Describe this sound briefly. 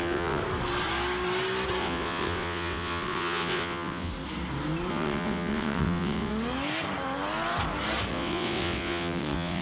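Drift car engine revving hard, its pitch climbing and dropping again and again as it slides, with tyres squealing.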